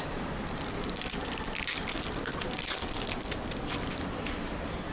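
Foil wrapper of a 2023 Select UFC trading-card hobby pack crinkling as it is handled, with a few sharper crackles about one, two and three seconds in.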